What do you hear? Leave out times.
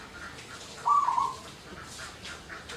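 Local Indonesian zebra dove (perkutut) cooing.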